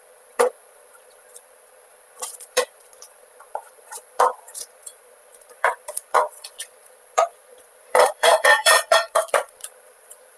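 Metal spoon clinking and scraping against a stainless-steel mixing bowl and pot as pieces of marinated tilapia are spooned and tipped in: scattered sharp clinks, with a quick flurry of them about eight seconds in.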